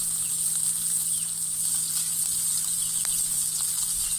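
Haddock frying in butter in a cast-iron skillet over a campfire: a steady, high sizzle with small crackles throughout, and one sharp click about three seconds in.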